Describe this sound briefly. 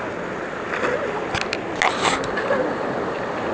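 Rushing river water around a wooden boat running through rapids, a steady wash.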